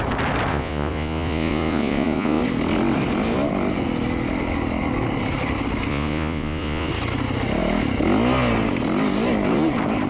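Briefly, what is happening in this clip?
Dirt bike engine under way, revving up and easing off over and over as the rider accelerates and backs off along the track.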